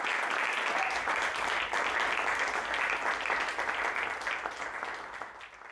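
Audience applauding, a dense crackle of many hands clapping that fades over the last second and then cuts off abruptly.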